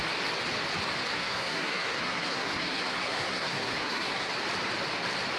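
Steady rushing of water as the stream at the top of Nohkalikai Falls pours over its rock channels toward the drop.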